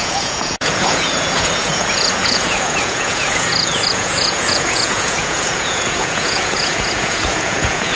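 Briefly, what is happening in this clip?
Insects chirping: a steady high trill with short chirps repeating in pulses, over an even outdoor hiss.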